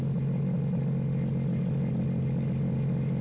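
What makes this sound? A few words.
jet ski engine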